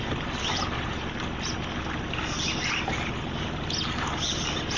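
Small fishing boat's motor running steadily at trolling speed.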